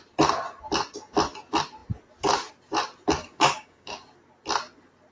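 Computer keyboard keys struck one after another in an uneven series, about two strokes a second, close to the microphone.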